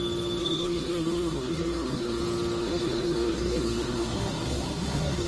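Hydraulic power unit of a scrap metal baler running: a steady motor-and-pump hum with a strong low tone. A high whine holds for about the first second and then fades.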